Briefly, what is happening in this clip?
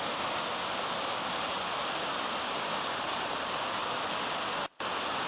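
River water rushing steadily over a waterfall and rocky rapids, a loud, even sound of churning whitewater.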